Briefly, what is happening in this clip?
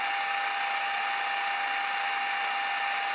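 Non-directional beacon (NDB) heard through a Tecsun PL-660 receiver's speaker, picked up on an active ferrite loop antenna: a steady mid-pitched tone over loud static hiss.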